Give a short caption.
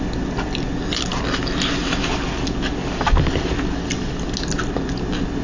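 Close-up chewing and mouth sounds of someone eating a meal of ham, potato salad, mac and cheese, kale and cornbread, with scattered short clicks over a steady low hum.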